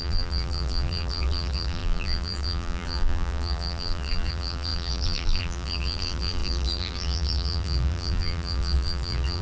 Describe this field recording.
Sunny afternoon in Miedniewice near Warsaw. Oktava MK-012 pair in ORTF, Fostex FR2LE.